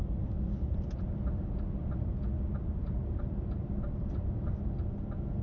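Lorry engine and road rumble, steady inside the cab. From about a second in, the turn-signal indicator ticks in an even rhythm, signalling for an exit.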